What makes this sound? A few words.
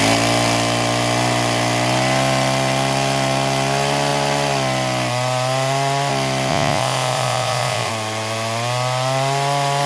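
chainsaw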